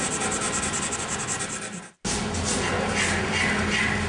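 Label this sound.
pencil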